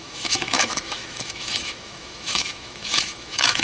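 Hockey trading cards being flipped through by hand: scattered soft slides and flicks of card stock against card stock, with a sharper cluster of flicks about three and a half seconds in.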